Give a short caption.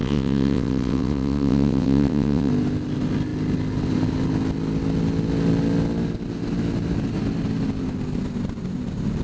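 Motorcycle engine heard from on board while riding, its note climbing slowly under acceleration and dropping back sharply a few times, over steady wind rush.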